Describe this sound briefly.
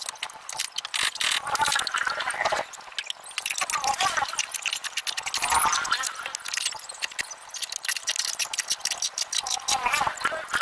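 Light metallic clinking and rattling from hand work at a car's front wheel hub as the wheel and its nuts are fitted: many quick, irregular clicks and clinks of metal on metal.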